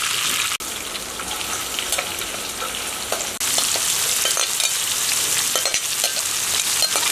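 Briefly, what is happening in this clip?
Chopped onions sizzling in oil on a large iron sadj pan, with a steady hiss.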